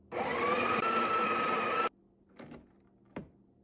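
Built-in burr grinder of a Breville Barista Touch Impress espresso machine running for about two seconds. It starts suddenly, its motor whine rises as it spins up and holds steady, then it cuts off; a few light clicks follow.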